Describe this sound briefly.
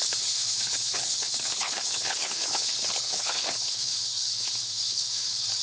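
Steady high-pitched chorus of insects, trilling without a break, with scattered short clicks and rustles over it.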